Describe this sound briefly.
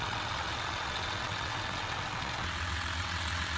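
International Harvester farm tractor engine idling steadily, heard up close.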